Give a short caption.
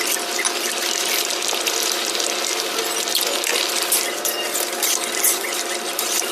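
Thin khichuri of rice, lentils and vegetables simmering in a steel pot, bubbling with scattered small pops over a steady hum.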